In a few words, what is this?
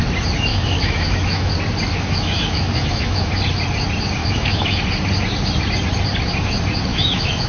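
birds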